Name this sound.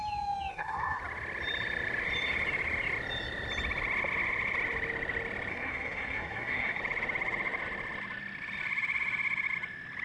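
frog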